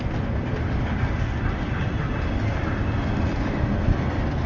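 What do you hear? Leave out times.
Freight cars loaded with truck trailers rolling past close by, a steady rumble of wheels on rail.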